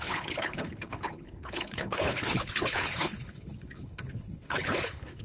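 Lake water splashing and sloshing in irregular bursts as a hand holds a large crappie in the water at the side of the boat to release it.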